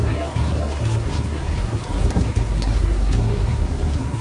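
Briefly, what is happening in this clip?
Boat motor running at no-wake idle speed.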